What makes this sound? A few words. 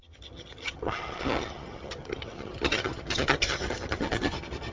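knife cutting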